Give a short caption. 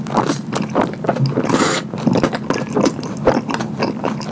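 Close-miked wet chewing and lip-smacking of a mouthful of sauce-drenched burger, with many small squelches and clicks throughout. A faint steady hum runs underneath.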